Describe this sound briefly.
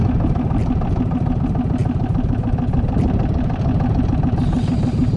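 Small boat's engine running steadily with a fast, even pulse as the boat trolls.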